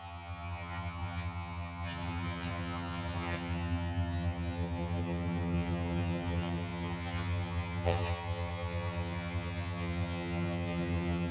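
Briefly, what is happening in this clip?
Bobcat E17 mini excavator's three-cylinder Kubota diesel running, pulling harder and louder in several stretches as the hydraulics work the boom and blade, with a few sharp knocks.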